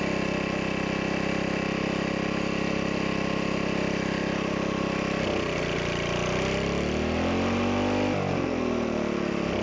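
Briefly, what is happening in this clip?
Vintage 2-horsepower Briggs and Stratton single-cylinder engine running steadily while its carburettor is being adjusted.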